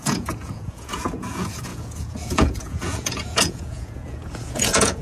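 Metal clicks, clanks and rattles as an Isuzu NPR's engine access cover is lifted and its metal support rod is swung and set, with several sharp knocks, the loudest about four and a half seconds in.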